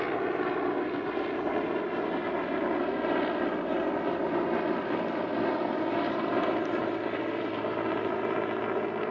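Military aircraft flying overhead, its engine a loud, steady drone that holds one pitch.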